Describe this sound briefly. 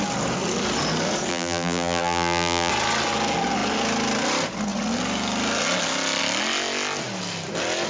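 Rock-bouncer buggy engines revving hard under load as they climb rock.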